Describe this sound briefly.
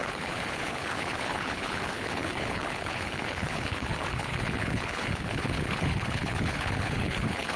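Steady hiss of heavy rain falling, with low rumbles that come and go several times.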